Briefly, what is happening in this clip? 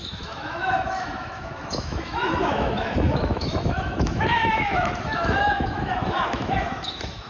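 A basketball bouncing on a hard court as it is dribbled, with repeated short thumps.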